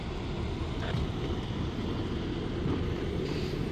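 Hi-rail boom truck running along the rails and towing a rail cart loaded with rail: a steady low rumble, with two sharp clacks, about a second in and near three seconds.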